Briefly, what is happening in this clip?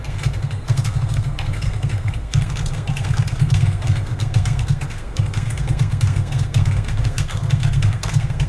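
Typing on a computer keyboard.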